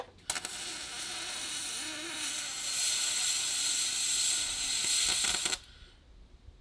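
Electric arc welding on aluminium C-channel. Two short clicks as the arc is struck, then a steady crackling hiss for about five seconds that stutters briefly and cuts off as the arc is broken.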